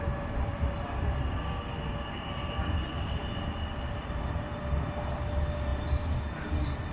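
Cabin noise of an East Rail Line electric commuter train on the move: a steady low rumble from the running gear with a thin steady whine over it, and a higher whine that sounds for a couple of seconds about a half to three and a half seconds in.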